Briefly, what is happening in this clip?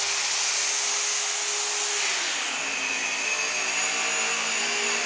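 Handheld electric angle-grinder-type polisher with a polishing wheel running with a steady high whine.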